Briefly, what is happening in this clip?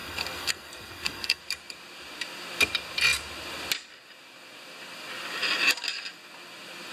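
Screwdriver and small metal parts clicking, tapping and scraping as they are handled on a steel workbench.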